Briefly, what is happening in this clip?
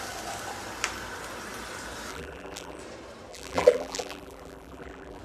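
Liquid poured from a container into a pan of simmering tomato and onion sauce, in two pours, with a click early in the first and a short knock between them.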